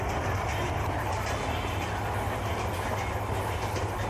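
Passenger train coaches rolling away on meter-gauge track: a steady low rumble with faint wheel clicks over the rail joints.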